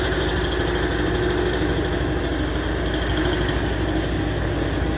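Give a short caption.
Diesel locomotive engine running steadily close by, a deep, even rumble with steady engine tones.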